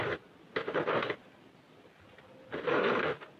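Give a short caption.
Plastic needles of a Sentro 48-needle hand knitting machine clicking and rattling as they are worked by hand, in three short bursts.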